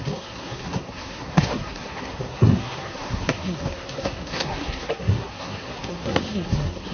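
Wind and sea noise on a small fishing boat, with irregular knocks and thumps on board, the loudest about two and a half seconds in.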